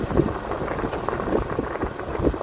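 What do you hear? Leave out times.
Wind rumbling on the microphone aboard an open boat, with irregular small knocks and thumps.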